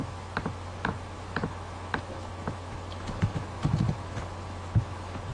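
Computer keyboard keystrokes while code is edited: scattered light taps roughly every half second, a quick cluster about three and a half seconds in and a sharper click about a second later, over a faint steady low hum.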